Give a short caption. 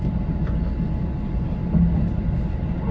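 Kintetsu local electric train running, heard from inside the train: a steady low rumble with a faint steady whine, slowly getting louder.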